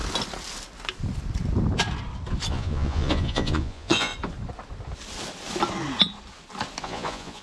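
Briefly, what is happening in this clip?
Plastic garbage bags and packaging rustling and crinkling as hands rummage through a dumpster, with bottles and cans clinking and knocking against each other.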